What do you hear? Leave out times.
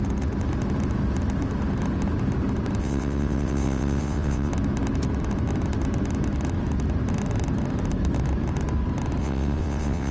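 Road and engine noise heard inside a moving car's cabin.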